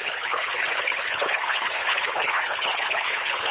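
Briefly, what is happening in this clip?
Shallow river water rushing and splashing over rocks: a steady, even babble.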